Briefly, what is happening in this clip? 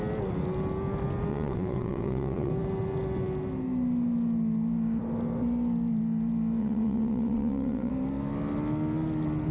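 Racing motorcycle engine heard onboard at race pace, its revs rising and falling through the corners.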